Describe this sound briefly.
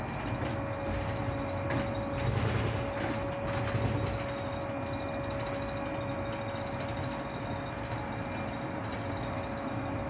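Škoda 30Tr SOR trolleybus in motion: its electric traction drive gives a steady whine over road and ride noise.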